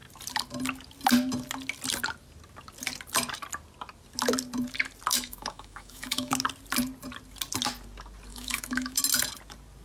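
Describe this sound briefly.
Clear slime being pressed, poked and squeezed by hand.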